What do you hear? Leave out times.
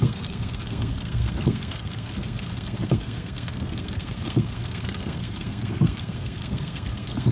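Inside a car's cabin in heavy rain.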